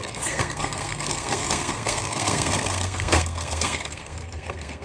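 Packaging crinkling and rustling as a cardigan is unwrapped, a dense run of small crackles that eases off near the end.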